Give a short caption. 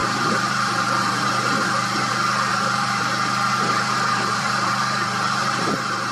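A steady engine hum running at an even pitch and level, with a hiss over it.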